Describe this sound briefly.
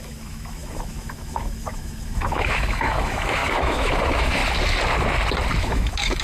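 Hooked musky thrashing at the surface beside the boat.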